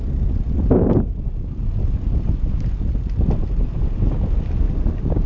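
Wind buffeting the microphone on a moving bicycle, a steady low rumble with small clicks and rattles from the ride, and one brief louder rush about half a second in.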